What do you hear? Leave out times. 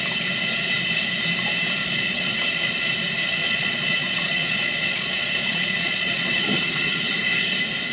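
Live-steam model plant (Stuart Twin Victoria engine, HB6 boiler and duplex steam pump) running under steam: a steady hiss with several high ringing tones held through it.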